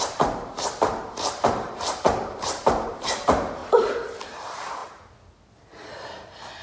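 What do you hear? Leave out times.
Clapping push-ups.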